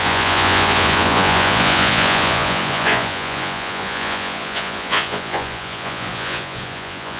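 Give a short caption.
Drawknife shaving a spruce shake clamped in a wooden shaving horse.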